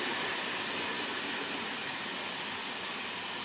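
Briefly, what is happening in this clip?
SNCF BB 7200 electric locomotive passing with its train of Corail coaches.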